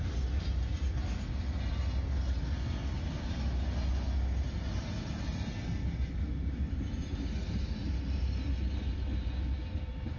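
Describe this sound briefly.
Freight train of hot-metal bottle (torpedo) cars rolling past, with a steady rumble and the clatter of many wheels over the rails.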